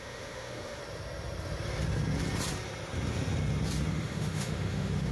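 Electric mixer running in spurts, its motor humming low as it beats stiff sugar cookie dough. It starts up about two seconds in, drops off briefly, then runs again, with a few sharp clicks along the way.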